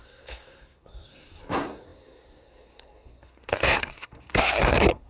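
Handling noise on a phone's microphone: scattered small knocks and a short rustle, then two loud rubbing scrapes about three and a half and four and a half seconds in as the phone is covered.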